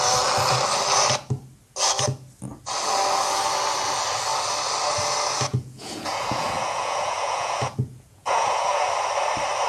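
Sangean DT-250 pocket radio on FM giving out hiss and weak station sound while it is stepped up the dial one frequency at a time. The audio mutes briefly about five times, once at each tuning step, with a small click of the tuning button.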